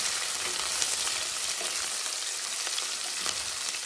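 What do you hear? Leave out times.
Sliced onions sizzling in hot oil and ghee in a stainless-steel pressure cooker, stirred with a wooden spatula.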